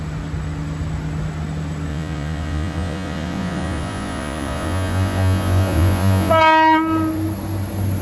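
Class 175 diesel multiple unit approaching along the platform, its diesel engines running and growing louder as it nears. It gives one short horn blast about two-thirds of the way through.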